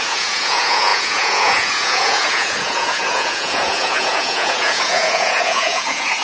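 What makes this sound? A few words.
spray gun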